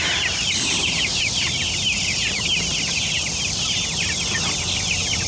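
A flock of Cornish Cross meat chicks peeping nonstop, a dense chorus of short, high chirps that fall in pitch. There is a brief rustle about half a second in and a sharp knock at the very end.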